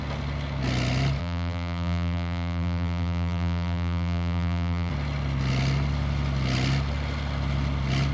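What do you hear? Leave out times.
Bulldozer's diesel engine running steadily while it demolishes a house, with repeated sharp cracks, clanks and clatter of the structure breaking, coming in clusters.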